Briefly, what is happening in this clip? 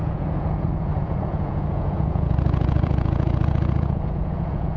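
Harley-Davidson Sportster 883's air-cooled V-twin engine and exhaust running at road speed, heard from the rider's seat.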